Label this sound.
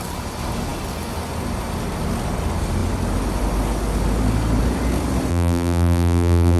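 traffic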